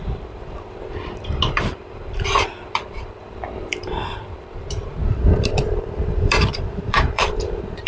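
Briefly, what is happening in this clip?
A person chewing and eating close to a clip-on microphone, with many sharp wet mouth clicks and smacks.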